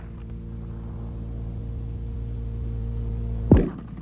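A single sharp rifle shot from a P-17 (US M1917 Enfield) .30-06 bolt-action rifle about three and a half seconds in, over a steady hum.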